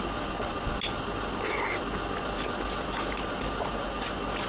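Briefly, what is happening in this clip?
Close-up eating sounds: a hand squishing and mixing rice with sour curd on a plate, with chewing and lip smacks.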